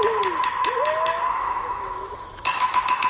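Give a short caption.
Sound-design soundtrack of a played-back video.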